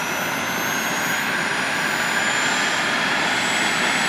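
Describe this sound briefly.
JetsMunt 140 model gas turbine in a radio-controlled jet whining steadily.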